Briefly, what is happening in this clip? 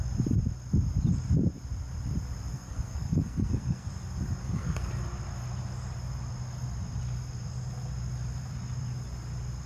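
Insects trilling in a steady, high drone of two close tones, over a low steady rumble.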